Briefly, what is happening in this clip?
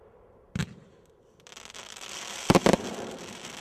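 Fireworks battery firing.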